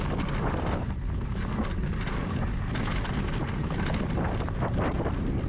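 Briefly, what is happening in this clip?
Wind buffeting a ride-mounted camera's microphone, mixed with a knobby tyre rolling over a dirt and gravel trail. The noise is steady and heavy in the low end throughout.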